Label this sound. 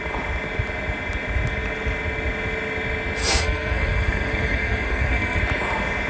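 hum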